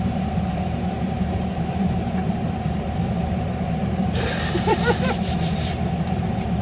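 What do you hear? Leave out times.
Steady low hum, like a running fan or air conditioner, under quiet chewing.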